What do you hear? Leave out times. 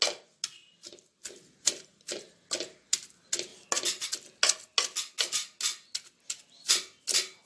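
A wooden masher pounds boiled jackfruit pieces in a metal pressure-cooker pot, crushing them.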